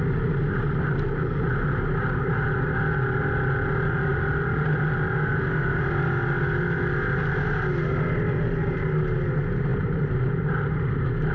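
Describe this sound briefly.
Ford Crown Victoria race car's V8 engine running hard, heard from inside the cockpit over a steady roar of road and dirt noise.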